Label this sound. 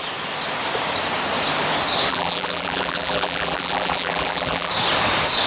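bird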